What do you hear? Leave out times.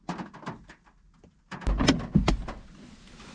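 Raindrops ticking irregularly on a car's roof and glass, heard from inside the cabin.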